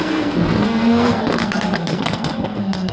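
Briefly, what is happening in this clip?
Audi Quattro Group 4 rally car's turbocharged five-cylinder engine revving hard as the car approaches and passes close by on gravel. Its pitch rises and falls through the gears, with a rapid string of sharp bangs from the anti-lag at the loudest point.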